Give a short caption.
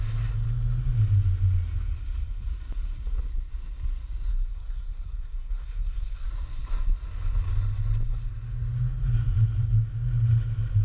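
Wind rumbling and buffeting on the camera's microphone as a snowboard slides downhill.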